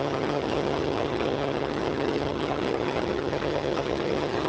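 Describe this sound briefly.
Freight cars of a passing manifest train rolling by.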